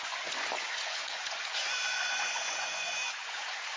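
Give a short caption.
A stream rushing steadily.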